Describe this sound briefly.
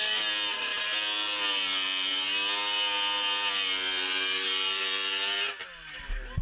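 Ski-Doo snowmobile engine running hard, its pitch rising and falling with the throttle as the sled crosses ice and open water.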